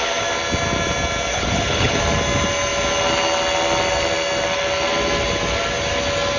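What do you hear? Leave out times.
Electric RC helicopter on Trex 450 mechanics in flight: the brushless motor and gear train whine steadily at several held pitches over the whir of the rotor blades.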